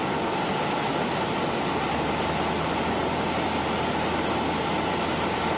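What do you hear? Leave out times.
Cessna 172 Skyhawk's piston engine and propeller running steadily in flight, heard from inside the cabin as a loud, constant drone. The low hum shifts slightly in pitch a few times.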